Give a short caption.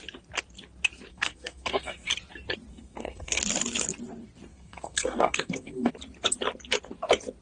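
Close-miked slurping of bubble milk tea through wide boba straws, mixed with the wet clicking of tapioca pearls being chewed.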